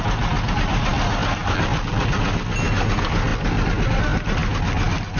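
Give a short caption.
Fishing boat's engine running steadily with a low drone, under a constant rushing noise.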